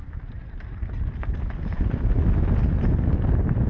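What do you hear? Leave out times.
Wind buffeting an action camera's microphone together with the rattle and crunch of a full-suspension mountain bike rolling fast down a rough dirt and stone trail.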